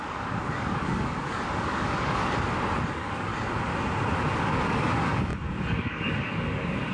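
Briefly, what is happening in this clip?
Boeing 757-200 jet engines at takeoff power.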